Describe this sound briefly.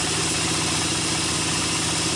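Sawmill band saw running and cutting lengthwise through a log: a loud, steady machine din with a constant hum.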